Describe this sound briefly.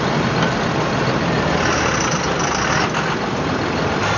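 Claas tractors' diesel engines running under load as they push chopped maize over a silage clamp.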